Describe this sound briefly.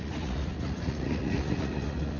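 Freight train covered hopper cars rolling past, with a steady loud rumble and clatter of steel wheels on the rails.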